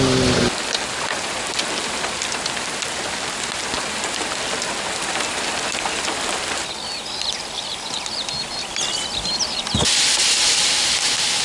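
Light rain dripping, with scattered drops ticking, after a downpour. Faint high bird chirps come in about six and a half seconds in, and a louder steady hiss sets in about nine and a half seconds in.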